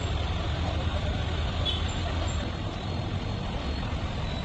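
Steady street traffic noise with a low rumble.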